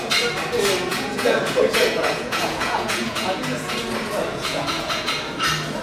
Derb Anbou, Marrakech, Marokko - metal workers
Lot of small workshops where they work with metal. Recorded with Sony PCM D-100 with built-in microphones
Marrakech, Morocco